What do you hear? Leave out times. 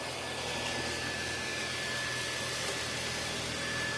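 Dyson 360 Vis Nav robot vacuum running across a hard floor, picking up scattered debris: a steady suction noise with a thin steady whine.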